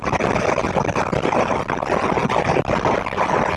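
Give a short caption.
A vehicle engine accelerating, its pitch rising and dropping through gear changes.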